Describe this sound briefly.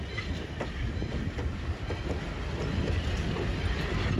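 Riveted steel passenger coaches rolling past on their trucks, with a steady low rumble and scattered clicking of wheels over rail joints.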